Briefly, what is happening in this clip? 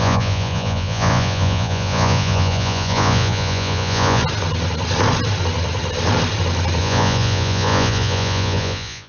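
Chevrolet 350 small-block V8 being started.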